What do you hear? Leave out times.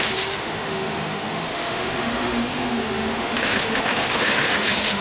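Vax cordless stick vacuum running steadily over a shaggy rug. Its sound swells into brief louder rushes several times.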